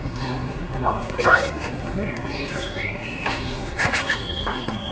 Bern, Marzilibahn
Marzilibahn von Bundeshaus ins Marziliquartier an der Aare, Gewichtsseilbahn, Billettbezug am Schalter
Bern, Schweiz, 10 June 2011